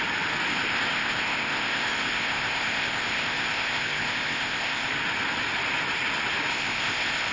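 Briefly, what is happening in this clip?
Cave streamway running over small waterfalls and cascades: a steady rush of water.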